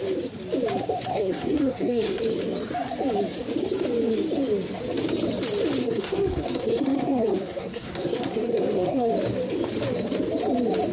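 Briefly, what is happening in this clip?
A flock of domestic pigeons cooing continuously, many calls overlapping.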